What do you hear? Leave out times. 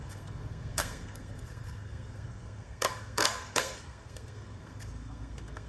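Clear plastic salad container being handled and pried open: a few sharp clicks and crackles from the thin plastic lid.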